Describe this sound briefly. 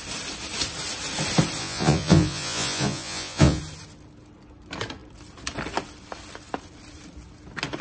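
Kitchen handling sounds.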